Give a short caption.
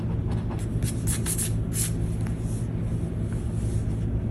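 A coin scratching the coating off a scratch-off lottery ticket, in clusters of short strokes with brief pauses between them.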